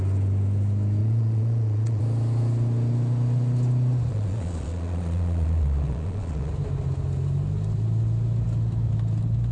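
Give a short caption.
Built 2.1-litre turbocharged Mitsubishi Lancer Evolution four-cylinder running at 27 psi of boost, heard from inside the cabin as it accelerates hard. The revs climb and drop back at each gear change.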